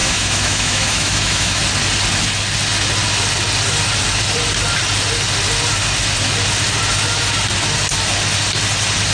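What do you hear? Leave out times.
Shrimp sizzling as they fry in oil with garlic and ginger in a frying pan, a steady hiss.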